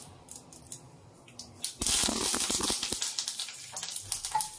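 Hot oil with mustard seeds in a wok sizzling faintly, then crackling and spattering loudly about two seconds in as fresh curry leaves hit the oil.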